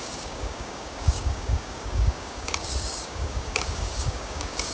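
The small servo of a drone's camera-tilt gimbal whirring in about six short, high-pitched bursts, each a fraction of a second long, as it tilts the camera up and down on command from the radio transmitter.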